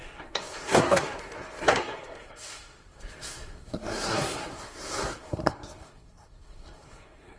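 Heavy wooden crate being shifted and handled: a few sharp knocks, the loudest about a second and one and a half seconds in, and a longer scraping rub around the middle, then another knock.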